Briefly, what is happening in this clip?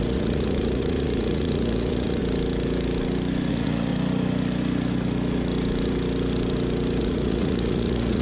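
Craftsman snowblower's small gasoline engine running steadily at working speed while it augers and throws snow.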